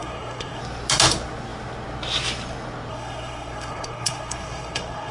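Metal kitchen tongs clacking against a stockpot and against each other as salmon steaks are set into simmering broth. Two sharp clicks come about half a second in, then a softer sound and a few light ticks.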